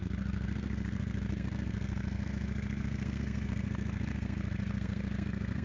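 Ducati Panigale V2's 955 cc V-twin idling steadily at a fast, even beat while it warms up.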